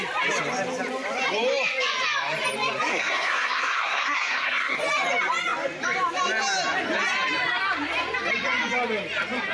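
A crowd of children talking and calling out over one another, with adult voices mixed in: a lively, continuous hubbub of many voices.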